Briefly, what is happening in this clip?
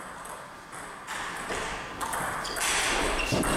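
Table tennis rally.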